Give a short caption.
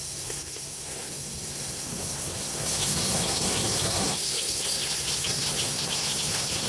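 Two Aster BR 86 Gauge 1 live-steam tank locomotives working a train double-headed, giving off a loud, steady hiss of steam that steps up and down in level several times.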